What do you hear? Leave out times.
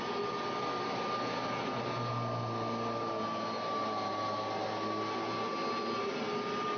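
1981 Kirby Heritage 1 upright vacuum cleaner running while pushed back and forth over carpet: a steady motor noise with a high whine that wavers slightly in pitch.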